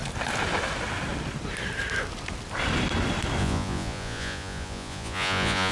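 A person blowing hard on a small twig-and-brush campfire in several long breaths to feed air to the flames, with a couple of sharp snaps from the burning wood.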